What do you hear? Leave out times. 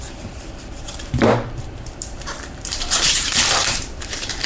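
Foil trading-card pack wrappers crinkling and tearing as packs are ripped open by hand.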